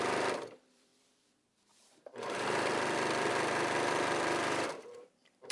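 Baby Lock Accomplish sewing machine stitching at a fast steady rate in two runs, stopping for about a second and a half between them, as a strip is sewn through the quilt top, batting and backing. A few light clicks near the end.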